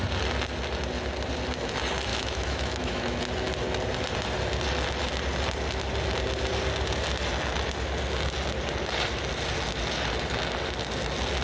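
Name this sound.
welding arc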